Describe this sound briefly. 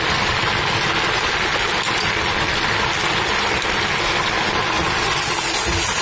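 Chicken leg pieces sizzling in hot oil in a pan, with the marinade liquid cooked off so the meat is now frying. A steady sizzle runs throughout.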